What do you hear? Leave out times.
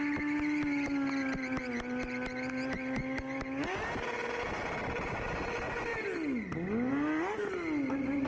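Sport motorcycle engine during a stunt run: quick revs up and down.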